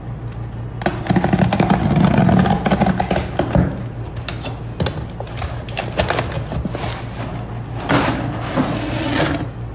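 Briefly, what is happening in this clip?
Hands handling an iPad Pro's retail box and packaging: scattered taps and knocks.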